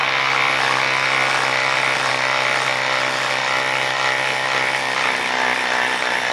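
Craftsman cordless impact driver hammering steadily under load, driving a long lag screw into a wooden stump through a socket adapter. The rapid impacts hold an even pitch.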